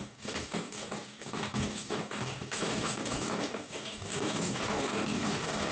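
Plastic bubble wrap around a big sack of dog food crinkling and rustling as a small dog bites, tugs and paws at it, in a run of irregular crackles.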